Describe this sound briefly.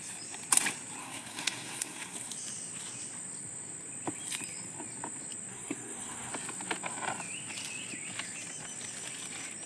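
Irregular sharp chops, snaps and rustles of a machete cutting pineapple stalks and pushing through the spiky leaves, over a steady high insect drone. A few short chirps come in now and then.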